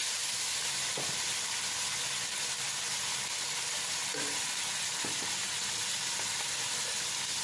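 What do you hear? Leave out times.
Food sizzling steadily in hot oil as chopped liver, onion, tomato and spice paste are stirred in a pot with a wooden spatula.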